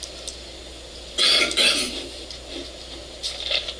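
A person coughing twice in quick succession about one and a half seconds in, followed by a few faint clicks near the end.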